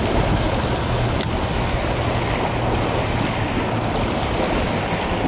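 Steady rush of a creek's riffle, with two brief sharp clicks, one at the start and one a little under one and a half seconds in.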